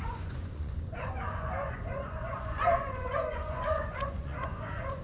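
Beagles baying on a rabbit's trail: a run of repeated, overlapping hound calls starting about a second in, over a steady low rumble.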